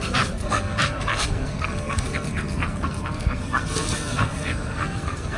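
A pit bull panting, fast and even at about three breaths a second, the breaths growing weaker and less regular after a couple of seconds.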